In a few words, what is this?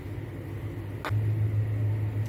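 machine hum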